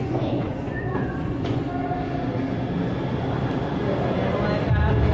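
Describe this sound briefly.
Indistinct murmur of voices in a hall.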